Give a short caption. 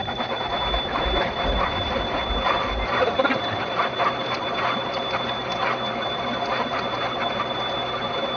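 Valve seat machine spinning a single-blade radius cutter in an exhaust valve seat of a cylinder head: a steady high whine over a rough chattering cut.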